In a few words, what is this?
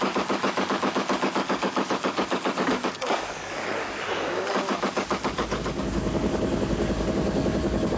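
helicopter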